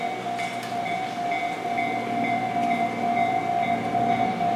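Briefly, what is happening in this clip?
Japanese railroad crossing warning bell ringing a fast repeating ding.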